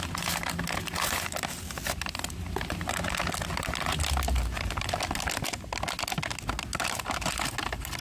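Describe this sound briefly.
Plastic blister packaging and its cardboard backing card being torn open by hand, a dense run of crinkles, crackles and rips as the toy is pulled free of the plastic.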